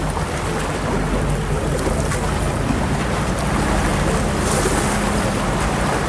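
A boat's engine running steadily under a rush of water and wind on the microphone, with a louder surge of hiss at the start and again about four and a half seconds in.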